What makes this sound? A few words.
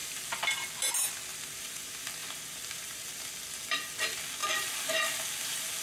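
stir-frying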